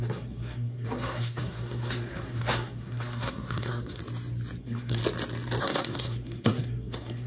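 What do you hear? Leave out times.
Plastic parts bag crinkling in the hands and being cut open with scissors, irregular rustles with a few sharper snips. A steady low hum runs underneath.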